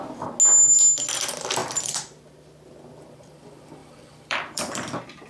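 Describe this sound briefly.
A marble rolling fast down a plastic track.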